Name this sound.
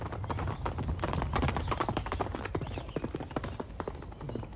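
horse hooves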